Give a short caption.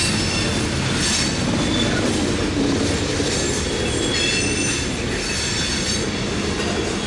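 Freight cars rolling slowly past: a steady rumble of steel wheels on rail, with high-pitched wheel squeal that comes and goes.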